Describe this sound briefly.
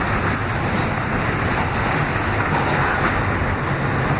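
Kawasaki R160B subway car running at speed, heard from inside the car: a steady, even rush of train noise.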